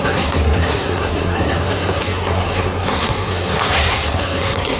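Small retail box of a charging cable being handled and worked open by hand: faint rustling with a few small clicks of the packaging, the sharpest a little past the middle, over a steady low hum.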